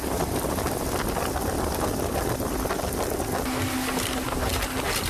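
Yamaha 115 outboard motor running at speed, driving the skiff across choppy water, with wind buffeting the microphone and the rush of the wake. The sound stays steady and loud throughout, a low hum under the wind noise.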